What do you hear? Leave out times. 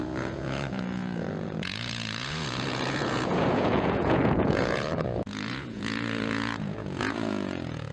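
Motocross bike engines revving hard as the bikes pass and jump, the pitch rising and falling again and again with the throttle, in several passes.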